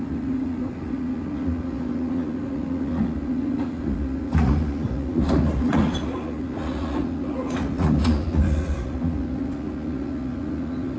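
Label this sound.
machining center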